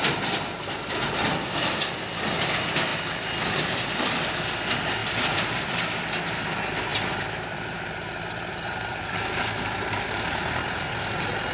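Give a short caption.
Diesel tractor engines idling steadily with a low, even drone.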